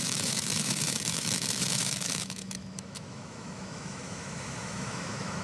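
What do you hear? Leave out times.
Black Cat Iron Maiden fireworks fountain spraying sparks with a steady hissing rush.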